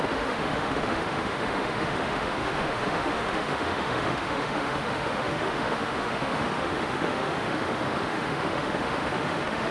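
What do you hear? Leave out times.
Heavy rain pouring steadily onto paved ground and puddles, a dense even hiss.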